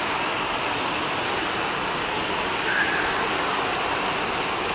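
Garden fountains spraying, water falling onto stone paving: a steady hiss of water.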